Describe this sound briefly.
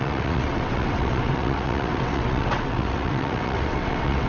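Kitchen knife cutting along a flathead fish on a plastic cutting board.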